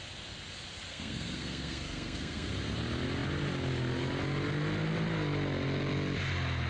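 Honda Integra scooter's parallel-twin engine accelerating hard from a standing start. The engine note climbs in pitch, dips about halfway through as the dual-clutch gearbox shifts up, climbs again, and drops near the end.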